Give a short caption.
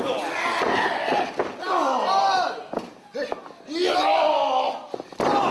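Voices shouting and calling out over a wrestling match, with a few sudden heavy thuds of bodies slamming onto the wrestling ring mat.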